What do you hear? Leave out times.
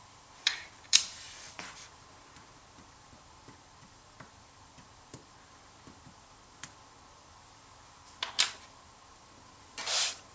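Wooden rubber stamps and plastic ink pads being picked up and set down: irregular light clicks and knocks, some in quick clusters, with quiet gaps between.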